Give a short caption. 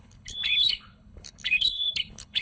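A caged prenjak kepala merah calling noisily and without letup.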